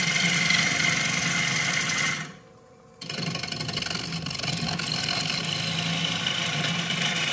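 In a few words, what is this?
wood lathe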